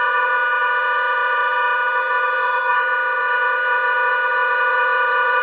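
Harmonica holding one long, steady chord, its volume kept even as it is played through a vacuum-tube LA2-style compressor.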